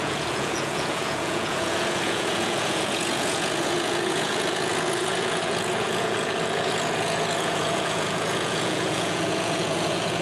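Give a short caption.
Antique farm tractors driving past one after another, their engines running steadily. Among them are a John Deere and a Minneapolis-Moline.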